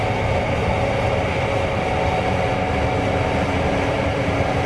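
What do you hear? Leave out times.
Gleaner S96 combine harvester running while it harvests soybeans: a steady engine and threshing drone with a high whine on top.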